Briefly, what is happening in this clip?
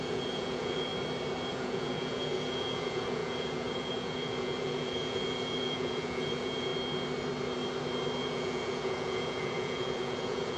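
Airbus A320's IAE V2500 jet engines during the landing rollout.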